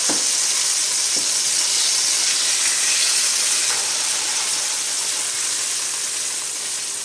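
Chicken breasts sizzling in hot olive oil in a frying pan, a steady hiss that eases a little toward the end, with a few faint knocks as the pieces are lifted out with tongs. The burner has just been turned off, but the oil is still hot enough to spatter.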